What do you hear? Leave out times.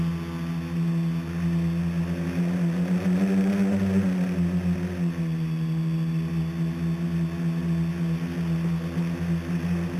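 Scratch-built tricopter's three electric motors and propellers buzzing steadily in flight, heard from the camera on board.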